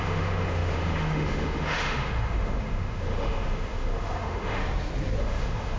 Woolfest, Mitchell's Auction House, Cockermouth, Cumbria, UK - Sheep baaing at the start of the second day of Woolfest
This is the sound of the sheep in their pens at the start of day two of Woolfest. Woolfest is an amazing annual festival of sheep and wool where knitters can buy all manner of amazing woolly produce but also meet the shepherds and animals from whom these goods ultimately come. The festival is held in an enormous livestock auction centre, and the first and last comrades to arrive are the sheep, alpacas, and other friends with spinnable fleece or fibre. Their shepherds and handlers often camp on site and before the knitters arrive in their droves at 10am the pens are swept clean and the animals are checked over and fed. One of the shepherds explained that the sheep baa lots at this point in the day because each time a person walks by their pens they think they might be bringing food. You can also hear the swifts that roost in the roof of the auction mart, the rusty gates of the pens, the chatter of stall holders and somebody sweeping.